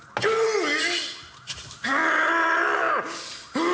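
A person's drawn-out wordless vocal sounds: a short bending call, then a longer held one about two seconds in.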